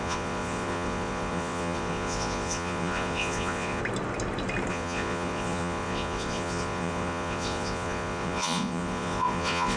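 Gasoline dribbling and dripping from a snowblower carburetor's float-bowl drain into a ceramic mug, drained to check it for water. A sharp click about eight and a half seconds in, then a few lighter clicks.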